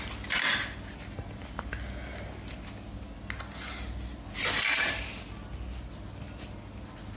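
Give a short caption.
Plastic drawing rulers moved across paper and a pencil drawing lines along them.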